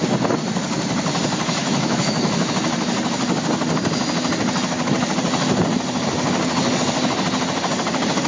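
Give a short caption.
Bell 206 JetRanger helicopter running on the ground with its two-blade main rotor turning, a steady loud rotor and turbine noise with a thin high whine over it.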